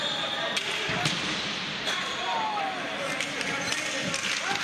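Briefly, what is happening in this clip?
Live ball hockey play in an arena: sticks clacking against the plastic ball and each other, the ball smacking the boards, and players shouting to one another.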